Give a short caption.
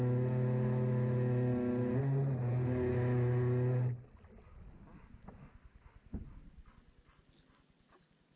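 Remote-control fishing boat's motor running steadily at speed, heard from on board with the rush of its wake.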